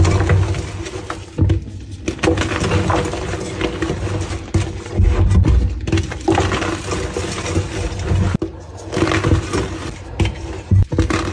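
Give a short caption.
Soft dyed gym chalk blocks crushed and crumbled by hand into powder: irregular crunching and crackling with frequent sharp snaps, in bursts separated by brief pauses.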